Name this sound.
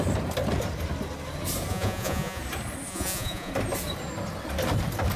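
garbage truck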